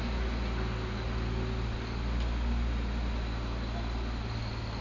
Gangshan Rd., Beitou Dist. - Construction
Fill pavement engineering, Binaural recordings, Sony PCM D50 + Soundman OKM II
Taipei City, Taiwan